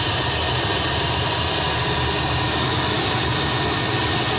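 Cotton trash analyser running: its fan and opening rollers make a loud, steady rushing noise with a low hum as raw cotton is drawn through the chamber and the trash is separated out.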